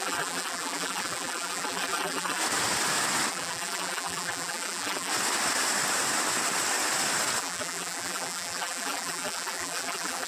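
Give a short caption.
Heavy rain and rushing floodwater, a steady hiss.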